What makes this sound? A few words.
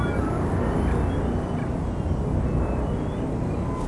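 eagle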